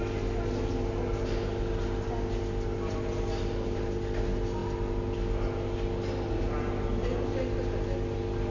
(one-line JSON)
{"title": "Vilnius Bus Station, Geležinkelio g., Vilnius, Lithuania - Bus station waiting hall, near an air conditioner unit", "date": "2019-07-19 12:00:00", "description": "A composite recording. Reverberating waiting hall is captured with stereo microphones, and nearby air conditioner hum is captured with dual contact microphones. Recorded with ZOOM H5.", "latitude": "54.67", "longitude": "25.28", "altitude": "140", "timezone": "Europe/Vilnius"}